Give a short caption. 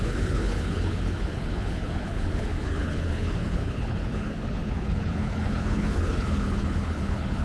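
Steady low rumble of busy city road traffic, with a constant engine hum under it.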